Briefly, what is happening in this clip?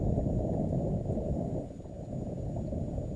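Low, steady rumble of wind buffeting an action-camera microphone, mixed with water lapping at the boat.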